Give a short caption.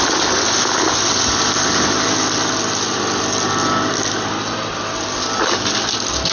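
Shark DuoClean upright vacuum running on carpet, its motor whirring steadily with a rushing of air. It sucks up dry debris in passes back and forth, with scattered crackles and rattles as hard bits are picked up.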